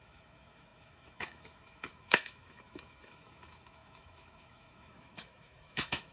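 Plastic DVD case being handled: a few sharp clicks, the loudest about two seconds in as the case snaps shut. A quick double click near the end.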